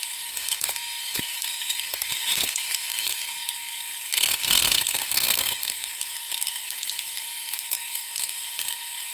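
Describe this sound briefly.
Flat-pack particleboard desk being assembled by hand: light clicks and knocks of panels and hardware.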